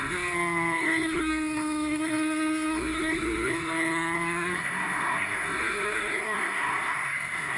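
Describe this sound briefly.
Race sport bike's inline-four engine at high revs over wind noise, its pitch sinking and climbing with speed through corners.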